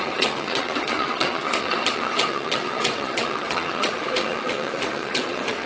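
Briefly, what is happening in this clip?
Large bowl-type dough mixer running steadily, with a constant rapid mechanical clatter of many sharp clicks over its running noise.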